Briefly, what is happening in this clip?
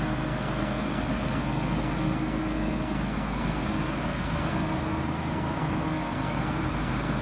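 Hurricane X3 stand-on leaf blower running steadily, its engine hum with a strong rush of air blowing leaves.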